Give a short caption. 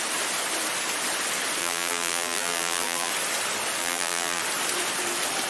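Rushing water of a rocky mountain stream below a small waterfall, a steady hiss.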